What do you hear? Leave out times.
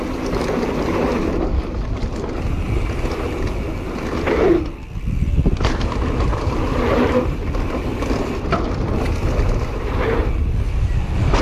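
Wind buffeting the action camera's microphone and mountain-bike tyres rolling fast over a packed-dirt trail, with the bike knocking and rattling over bumps a few times. It gets louder as the speed builds.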